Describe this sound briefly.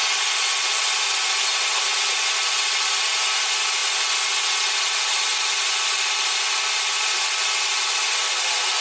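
Manual lathe running while its cutting tool faces a large spinning metal disc under coolant, a steady machining noise of scraping and whirring.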